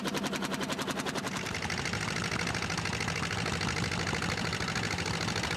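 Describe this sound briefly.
Vintage Landini single-cylinder two-stroke hot-bulb (testa calda) tractor engines running with a steady, even exhaust beat. The sound changes abruptly a few times as different tractors are heard.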